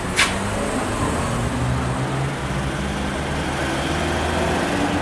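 Steady low rumble of a running motor vehicle engine, with one short sharp click about half a second in.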